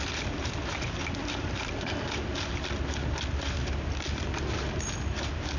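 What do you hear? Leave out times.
A metal spoon scraping along a water snake's body over a bed of fresh leaves, the leaves crinkling.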